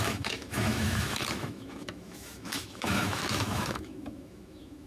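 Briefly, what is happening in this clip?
Handling noise.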